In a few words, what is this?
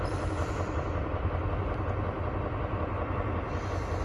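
diesel locomotive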